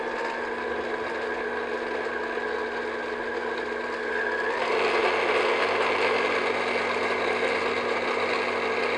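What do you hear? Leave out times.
Electric stand mixer running at about medium speed, its paddle beating choux pastry dough as beaten egg is added.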